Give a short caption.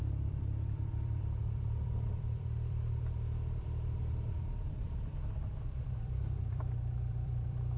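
BMW R1200GS boxer-twin engine running steadily while riding along a gravel track, with a deep steady rumble underneath.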